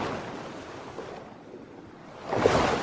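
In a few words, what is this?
water waves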